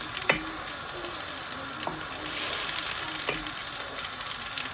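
Chicken pieces frying with ground tomatoes in a non-stick frying pan, a steady sizzle as a spatula stirs them, with a few sharp knocks of the spatula against the pan.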